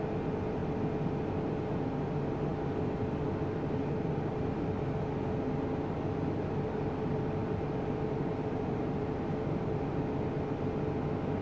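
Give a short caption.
Steady machine hum over a hiss, holding two constant tones without change.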